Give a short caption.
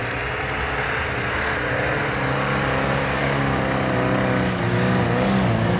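Suzuki Samurai's four-cylinder engine running as it drives through snow, with tyre and snow noise, growing louder as it approaches.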